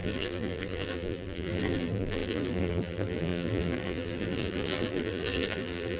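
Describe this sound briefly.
Mountain bike rolling fast down a gravel track: a steady rumble of knobby tyres on loose stones, with frequent short clattering knocks from the bike jolting over the rough surface, heard through a GoPro's housing.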